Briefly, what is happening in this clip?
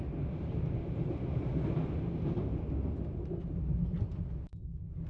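Steady low rumble of an XPT passenger train carriage running along the line, heard from inside the cabin.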